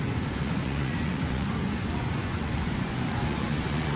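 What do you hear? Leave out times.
Steady rumble of road traffic on a busy city street, with no single vehicle standing out.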